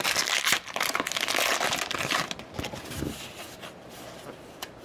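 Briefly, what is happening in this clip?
Foil wrappers of baseball card packs being torn open and crumpled, in three loud bursts of crinkling, with quieter handling of the cards between them.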